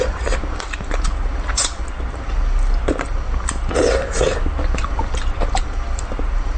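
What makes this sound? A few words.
eating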